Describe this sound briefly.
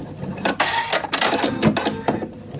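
Computerised embroidery machine: a run of irregular clicks and knocks.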